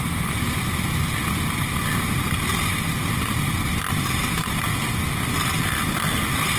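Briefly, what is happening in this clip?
Many sport quad bike (ATV) engines idling together in a queue, a steady low engine drone.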